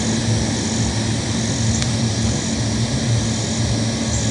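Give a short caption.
A vehicle engine idling steadily with a low hum, with a faint high, pulsing buzz over it.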